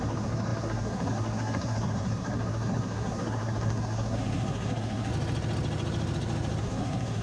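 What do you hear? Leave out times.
Boat engine running steadily at a constant speed, with a low, even hum.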